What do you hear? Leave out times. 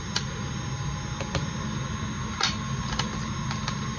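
Light clicks and scrapes of a plastic spoon scraping pineapple fruit out of a small plastic cup, sparse and faint.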